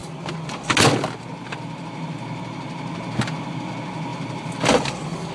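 Two sharp knocks about four seconds apart, with a few faint ticks between them, as things are handled on the shelves of an open refrigerator.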